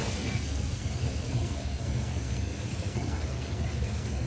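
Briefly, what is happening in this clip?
Food sizzling steadily on a teppanyaki iron griddle, over a low constant hum.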